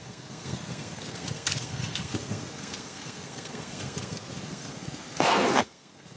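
Rumbling outdoor noise with a few scattered crackles, then a loud burst of noise about half a second long near the end that cuts off suddenly.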